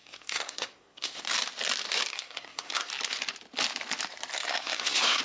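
Gift-wrap paper being torn and crumpled by hand as a wrapped book is unwrapped: a few sharp rips, a brief pause about half a second in, then steady crinkling and tearing.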